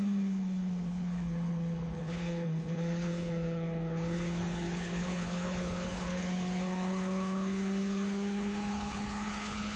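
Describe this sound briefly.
Peugeot 405 STi race car's four-cylinder engine at high revs, heard from inside the cabin.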